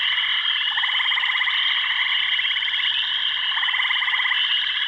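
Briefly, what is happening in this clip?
A dense frog chorus: a steady high trilling drone.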